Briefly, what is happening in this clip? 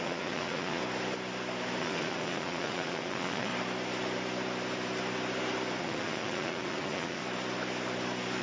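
River boat's engine running steadily at a constant pitch, under a loud rush of water along the hull and wind on the microphone.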